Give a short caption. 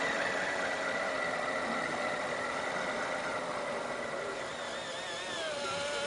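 Radio-controlled model truck running over a dirt trial course, its motor and gears whining steadily with the pitch wavering up and down as the throttle changes.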